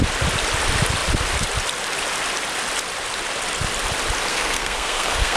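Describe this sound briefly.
Water rushing over the rock lip at the top of a waterfall, a steady hiss.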